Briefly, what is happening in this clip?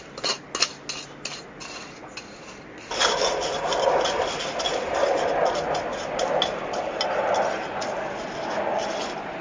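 Metal hoe blade cut from an old frying pan chopping and scraping through dry garden soil and weed roots. Quick strokes come first.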